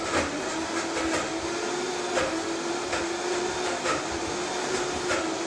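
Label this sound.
blender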